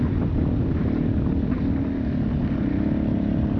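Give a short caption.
KTM dirt bike engine running steadily under throttle as it climbs a slippery, snowy track, heard close up from the bike.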